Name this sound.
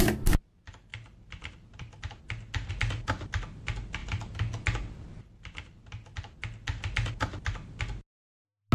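typewriter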